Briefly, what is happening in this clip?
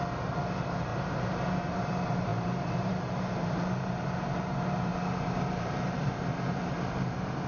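Historic passenger train cars rolling slowly past at close range: a steady, even rumble and hum with a thin steady tone above it and no sharp knocks.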